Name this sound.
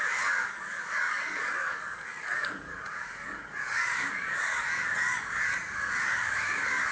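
crow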